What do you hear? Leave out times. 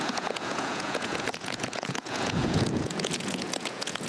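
Strong storm wind from an approaching hurricane buffeting the microphone over the rush of surf: a loud, unbroken rush of noise with fine crackling that swells and eases with the gusts.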